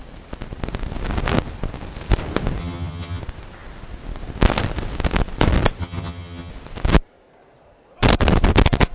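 Sharp slaps and thuds of boxing gloves landing and feet moving on the ring canvas, picked up close to the ring, in a rough, noisy bed. The sound drops out briefly about seven and a half seconds in, then comes back loud.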